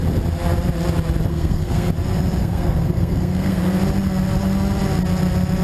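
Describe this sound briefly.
Blade 350QX quadcopter's four brushless motors and propellers buzzing steadily, heard up close from a camera mounted on its frame. The pitch wavers up and down as the throttle changes in flight.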